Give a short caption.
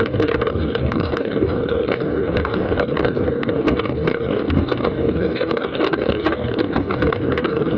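Mountain bike descending a dry dirt trail, heard from an onboard action camera. A continuous rolling rumble of tyres on dirt is broken by frequent sharp clacks and rattles as the bike goes over rough ground.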